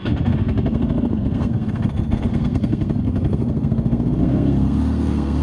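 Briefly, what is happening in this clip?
Feishen FA-D300 Chinese 300 cc ATV engine running warm.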